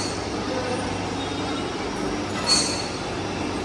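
Steady low hum and rumble of background noise, with no single sudden event.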